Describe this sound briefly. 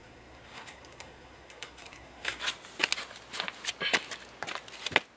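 A run of light clicks and metallic taps from hands handling parts around a bare engine block fitted with head studs and a head gasket.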